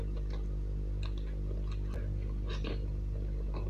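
Close-miked eating sounds: a man chewing chicken and noodles, with scattered wet mouth clicks and smacks. Under them runs a steady low electrical hum.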